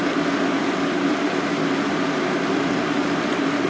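Steady background hum over a hiss, one low tone held unchanged, as from a fan or other small running machine.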